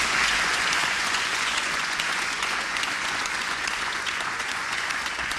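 Audience applauding, many hands clapping together, tailing off slightly toward the end.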